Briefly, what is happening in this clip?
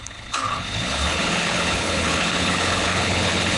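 Off-road 4x4's engine idling low.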